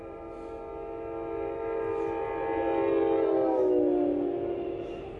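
A MARC commuter train sounding one long multi-note horn chord as it passes, the chord dropping in pitch as the cab goes by (Doppler shift). The horn stops near the end, leaving the rushing noise of the passing cars.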